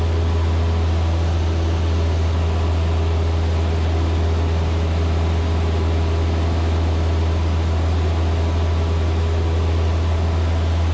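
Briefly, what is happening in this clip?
Cessna 152's four-cylinder Lycoming engine and propeller droning steadily, heard from inside the cockpit.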